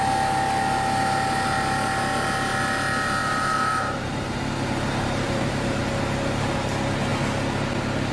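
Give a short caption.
Large hydraulic swaging press running while it works a heavy steel wire rope sling.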